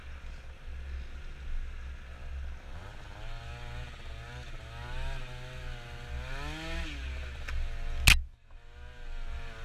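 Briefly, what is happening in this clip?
Scooter engine revving up and down as the throttle opens and closes on a rough dirt track, with steady wind rumble on the microphone. A handful of sharp knocks from bumps cut through, and the engine briefly drops off after some of them.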